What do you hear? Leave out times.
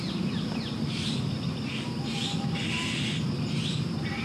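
Small birds chirping rapidly and continuously, over a low background murmur.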